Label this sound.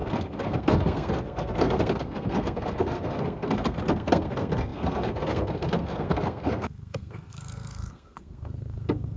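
cat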